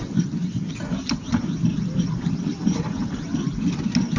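A 7¼-inch gauge miniature steam train, hauled by the Tinkerbell-type locomotive, running steadily along the track with a low rumble and irregular clicks of the wheels over the rails. A short high tone sounds just before the end.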